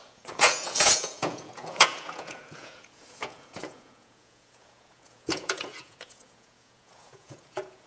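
Metal hand tools being rummaged and picked up, clinking and clattering. The loudest clatter comes in the first second or so, followed by scattered single clinks and a second short flurry about five and a half seconds in.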